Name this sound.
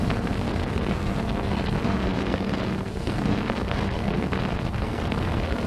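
drone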